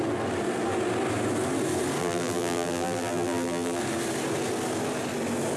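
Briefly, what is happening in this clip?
A field of dirt late model race cars with GM 602 crate small-block V8 engines running laps together: a steady, continuous blend of many engines at throttle.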